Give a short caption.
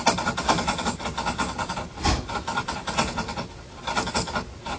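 Hamster licking the metal spout of a water bottle.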